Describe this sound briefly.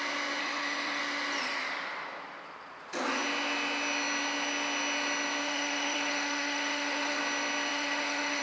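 Electric motor of an ELB 14" x 36" hydraulic surface grinder, started from the push-button panel and running with a steady whine.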